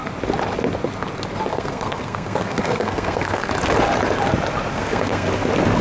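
Tyres of a pickup truck crunching and crackling over a dirt trail strewn with pine needles and twigs as it crawls past at walking pace, with a low engine hum underneath. The crackling is irregular, with a sharp snap about a second in, and grows denser as the truck comes closest.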